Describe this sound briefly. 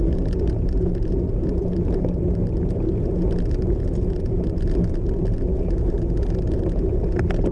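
Cyclocross bike being ridden off-road: a steady rumble of wind and tyres on the microphone, with the bike rattling and a few sharp knocks over bumps.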